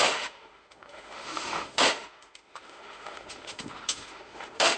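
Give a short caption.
Handgun fired through a practical-shooting stage.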